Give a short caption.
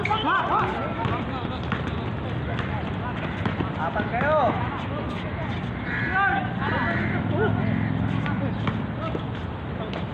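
Basketball bouncing on a hard court, heard as scattered sharp knocks, with players' voices calling out and shouting during play.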